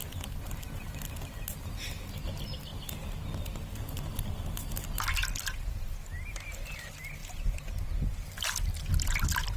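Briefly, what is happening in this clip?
Wood campfire of stacked sticks crackling as it catches, with scattered sharp pops over a steady low rumble.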